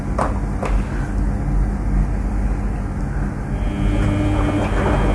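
Samsung front-load washing machine starting its cycle after the start button is pressed: two soft clicks about half a second in, then a steady hum with a low rush sets in about three and a half seconds in.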